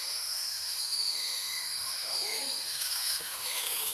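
WLtoys RC truck's electric motor and gearing whining at a high pitch, the whine dipping and rising as the throttle changes, then dying away near the end.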